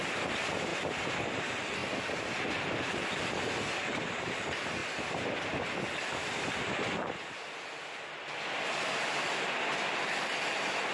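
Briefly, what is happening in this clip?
Automatic cap coating and printing machine running at about 45 caps a minute, a steady mechanical clatter.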